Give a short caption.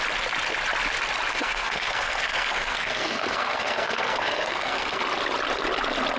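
Water from a spring trickling and pouring steadily, with a few light knocks over it.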